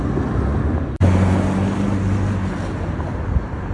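Rumbling wind noise on the microphone, cut off abruptly about a second in by the steady low hum of a car driving along a highway, heard from inside the car.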